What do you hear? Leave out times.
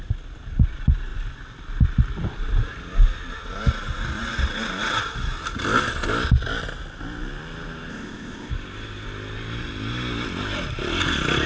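Dirt-bike engine running and revving on a rough bush trail, with sharp knocks as the bike bumps over the ground.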